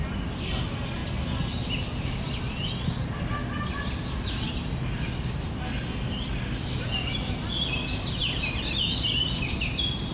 Ogród Saski, Warszawa, Polska - Under the Temple of Vesta in the Saxon Garden
A peaceful afternoon in the Saxon Garden in Warsaw - chirping birds - starlings - crows - passing people - bicycles.
Recording made with Zoom H3-VR, converted to binaural sound